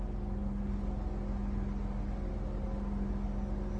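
Stadler 646/946 diesel multiple unit idling at a standstill, its diesel power unit giving a steady low hum with a strong even drone.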